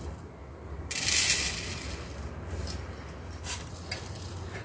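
Uncooked long-grain rice sprinkled by hand onto a stainless steel plate. A short soft hiss of grains landing comes about a second in, followed by a few light ticks of single grains.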